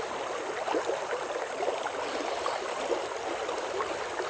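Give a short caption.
Steady rush of flowing water, like a forest stream, with a few faint high ticks and short whistles over it.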